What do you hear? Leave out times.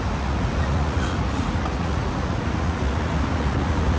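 A London bus running past at close range, a steady low engine rumble amid road traffic.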